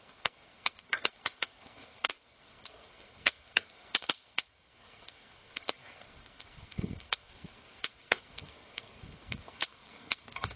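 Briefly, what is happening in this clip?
Campfire of pine feather sticks and kindling crackling as it catches, with frequent sharp, irregular pops.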